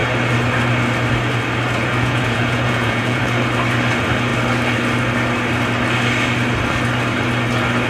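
Steady rush of running water, with a low, even hum underneath.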